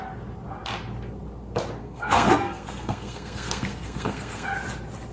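A dog barking in the background, the loudest bark about two and a half seconds in, with a few light knocks from a wire soap cutter being worked.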